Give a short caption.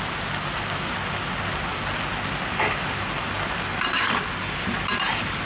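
Pork belly, squash and shallots sizzling steadily in a wok.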